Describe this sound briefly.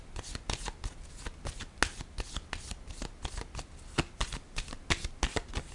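A deck of tarot cards being shuffled by hand: a quick, continuous run of crisp card flicks and slaps.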